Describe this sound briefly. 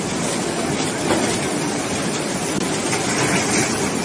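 Muddy floodwater rushing down a street in a fast torrent.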